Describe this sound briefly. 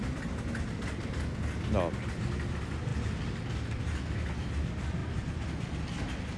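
Steady low rumbling background noise of a supermarket aisle lined with refrigerated cases.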